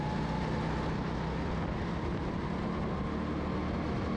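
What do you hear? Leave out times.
Racing go-kart engine running hard, its pitch rising and falling slowly as the kart accelerates and brakes around the track.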